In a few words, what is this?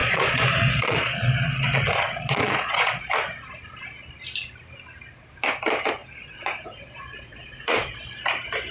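tool case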